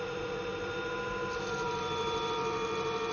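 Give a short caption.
DIY CNC lathe spindle turning the chuck at about 1000 RPM: a steady whine of several tones during a light 0.01 mm finishing pass on a 3D-printed metal part.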